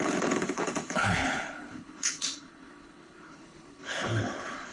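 A run of crackling clicks, then a soft thump, two sharp clicks about two seconds in, another soft thump, and a sharp click at the end, in a small room.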